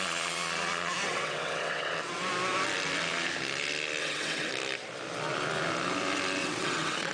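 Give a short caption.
Several motocross bikes racing together, their engines overlapping and revving up and down as they accelerate through the track.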